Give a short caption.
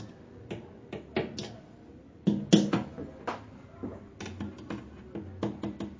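Irregular small clicks, taps and scrapes of multimeter test probes touching and being moved over a microwave oven's sheet-metal chassis and internal parts.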